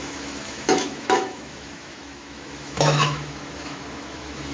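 Meat and freshly added chopped tomatoes frying in an aluminium pressure-cooker pot, a steady sizzle. A metal ladle and bowl clank against the pot four times: at the start, twice about a second in, and once more, louder and briefly ringing, about three seconds in.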